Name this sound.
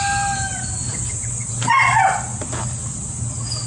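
rooster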